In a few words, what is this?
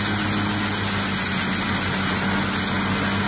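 thresher engine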